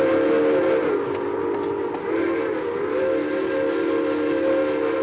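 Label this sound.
steam whistle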